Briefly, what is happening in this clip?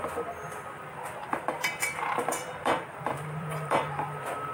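Stainless steel plate clinking and scraping as someone eats from it face-down, pushing it about with the mouth; a string of sharp clinks.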